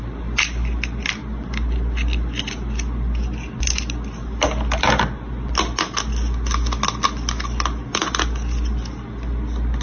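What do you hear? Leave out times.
Toy food pieces being handled and set into the compartments of a plastic Bentgo Kids lunch box: scattered light clicks, taps and plastic clatter.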